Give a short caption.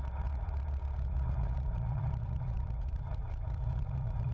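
Polaris RZR side-by-side's engine running under way, heard from inside the open cab, its drone rising and falling in pitch with the throttle.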